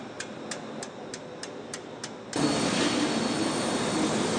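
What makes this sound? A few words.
metal tapping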